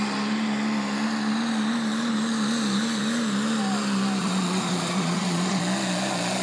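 Turbocharged diesel pickup engine at full throttle, pulling a sled: a loud steady drone that wavers about halfway through and sags a little in pitch as the load builds, with a thin high whine over it.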